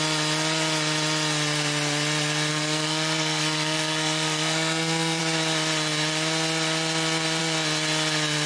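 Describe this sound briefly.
G272 clone chainsaw with a 36-inch bar and full chisel chain cutting a 32-inch green hardwood log.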